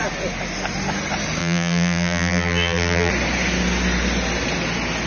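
A motor vehicle's engine running nearby on the street, a steady low rumble that grows louder about two seconds in, with voices in the background.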